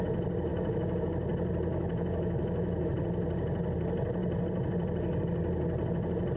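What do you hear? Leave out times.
Motorcycle engine idling steadily.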